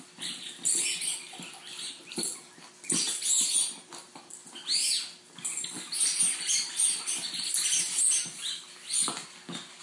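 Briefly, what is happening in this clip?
Akita chewing on a rolled newspaper-print toy.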